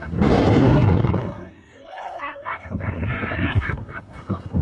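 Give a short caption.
Wind rushing over a ride-mounted camera's microphone in several loud surges as a slingshot ride's capsule swings through the air. High-pitched screaming and laughter from two riders comes in the gaps.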